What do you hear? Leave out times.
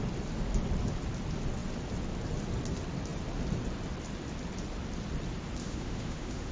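Heavy rain falling steadily with rolling thunder rumbling underneath.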